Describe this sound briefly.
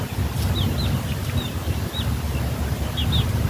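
Birds chirping: a run of short, high, falling chirps repeated throughout.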